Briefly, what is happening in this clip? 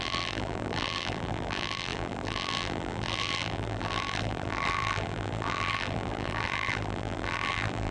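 Yellow-tailed black cockatoo calling over and over.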